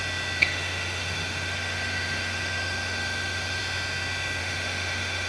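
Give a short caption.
IBM Deskstar 3 DAQA-33240 3.5-inch IDE hard drive (1996, three platters, six heads) spinning with a steady whine and hum.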